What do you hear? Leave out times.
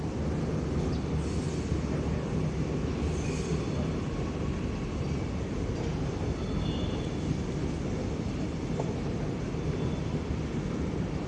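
Airport rail link electric train pulling out and running along the tracks: a steady rumble of wheels on rail.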